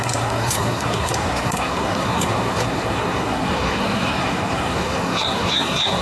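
Light metallic clicks of an Allen key working the clamp bolt of a bar-end mirror on a motorcycle handlebar. Near the end a bird chirps in a quick repeated series, about four high chirps a second, louder than the clicks.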